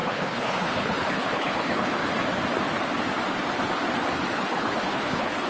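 Waterfall on a mountain stream: falling water rushing with a steady, even hiss.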